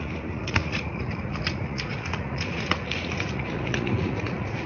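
Bubble wrap crinkling and crackling as a chrome roof-rack crossbar is lifted out of it, with a string of sharp clicks over the first three seconds.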